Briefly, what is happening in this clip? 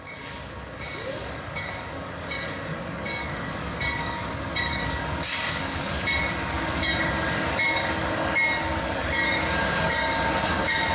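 Amtrak GE Genesis P42DC diesel locomotives pulling in alongside, growing louder as they come close.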